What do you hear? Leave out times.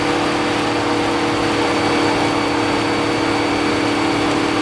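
Indy-style open-wheel race car engine running at steady high revs, heard from the cockpit at speed.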